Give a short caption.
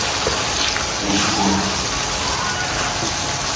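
Potato curry masala with yogurt sizzling in a karahi as it is stirred with a spatula, with a steady hiss throughout.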